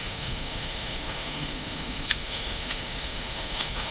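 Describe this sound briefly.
Forest insects trilling in one steady high-pitched drone, with scattered faint clicks and taps.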